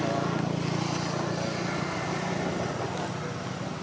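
A motor engine's steady low hum, loudest near the start and slowly fading.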